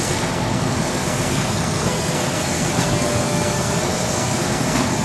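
Steady whirring hiss of a robotic welding cell's equipment running, with no arc struck. A faint steady whine comes in about halfway through.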